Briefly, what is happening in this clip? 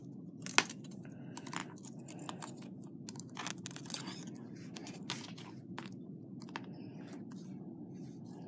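Fingers handling jewellery wire and small butterfly beads close to the microphone: irregular small clicks, ticks and rustles as beads are threaded and the wire is twisted, over a steady low hum.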